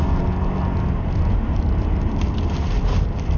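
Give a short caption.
A stock 2002 Subaru WRX's turbocharged flat-four engine is heard from inside the cabin under hard racing, its revs rising and falling as it is driven on studded tires over ice, over a constant heavy low rumble.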